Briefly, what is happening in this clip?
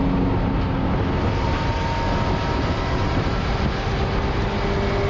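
Race car engine running hard on track.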